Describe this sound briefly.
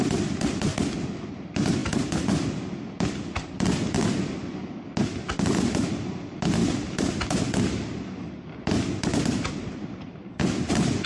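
Aerial firework shells bursting one after another in sharp bangs.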